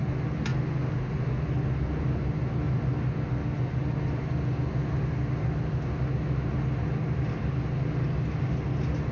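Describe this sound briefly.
Steady running noise inside a V/Line diesel passenger train moving at speed: a low, even drone.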